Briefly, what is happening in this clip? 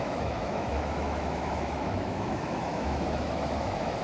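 Steady rushing of river water pouring over a low weir, with low rumbles coming and going underneath.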